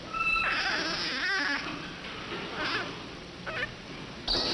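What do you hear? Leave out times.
Infant rhesus monkey calling: a thin whistle-like note.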